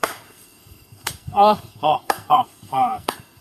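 Finger snaps, four sharp ones about a second apart, keeping a beat. A man's voice in short syllables fills the gaps between the later snaps, and a long drawn-out vocal note starts near the end.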